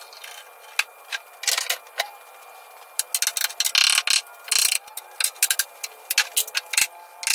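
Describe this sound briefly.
Hand tools working over a cured epoxy slab.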